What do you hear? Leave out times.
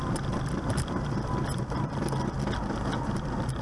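Velocity canard pusher's engine running steadily on the runway roll, heard from inside the cockpit as a loud, even drone with rushing wind and rolling noise and a faint steady whistle above it.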